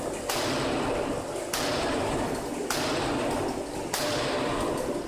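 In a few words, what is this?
forging hammer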